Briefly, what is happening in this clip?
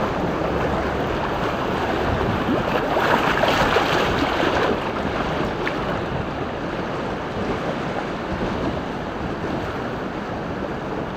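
Rushing whitewater of a mountain river around a raft, a steady roar of churning water with wind buffeting the microphone.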